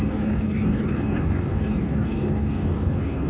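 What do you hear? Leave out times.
Airbus A319 jet engines and airflow heard from inside the cabin over the wing during the climb after takeoff: a steady, loud, low roar with a hum that pulses slowly and regularly.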